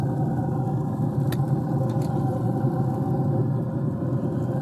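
Steady low rumbling hum of running machinery, with one sharp click of metal tongs against the grill about one and a half seconds in.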